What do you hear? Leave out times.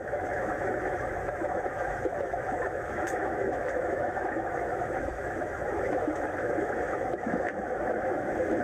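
Swimming pool water heard from underwater: a steady, muffled rushing wash with a few faint clicks.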